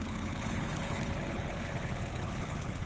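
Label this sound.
tractor engine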